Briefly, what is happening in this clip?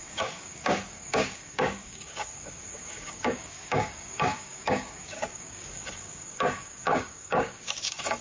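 Steel woodworking chisel being driven into a wooden beam by repeated blows, chopping out the waste between saw kerfs.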